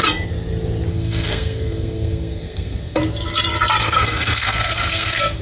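Water poured into an open camping kettle for about two seconds, splashing against the bottom, just after a light knock.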